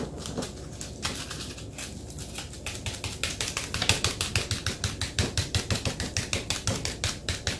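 A ball of crumpled aluminium foil dabbed repeatedly onto soft fondant to give it a grass-like texture: quick crinkly taps, several a second, getting faster and louder about three seconds in.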